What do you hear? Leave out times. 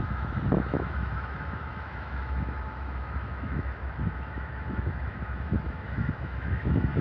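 Amtrak Superliner bilevel passenger cars rolling slowly past: a steady rumble of wheels on rails with irregular clacks and knocks as the wheels cross track joints, and a faint steady high whine.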